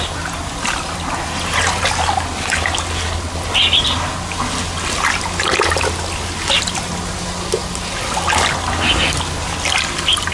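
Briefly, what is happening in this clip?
Shallow stream water splashing and dribbling in scattered short bursts as hands grope in the water and lift out mussels.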